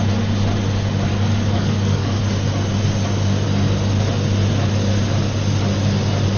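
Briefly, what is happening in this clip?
Steady low hum with an even background hiss, unchanging throughout; nothing else happens.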